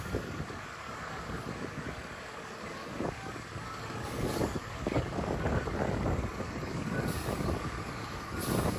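A city garbage truck's diesel engine running as it moves slowly past.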